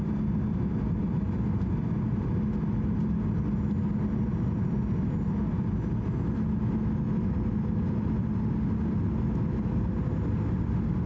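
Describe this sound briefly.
Steady cabin drone inside a Boeing 737-800 on final approach: its CFM56 turbofan engines and the rushing airflow, with a constant low hum running under it.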